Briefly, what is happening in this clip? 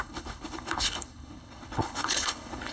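Colored pencil scratching on paper in quick back-and-forth coloring strokes.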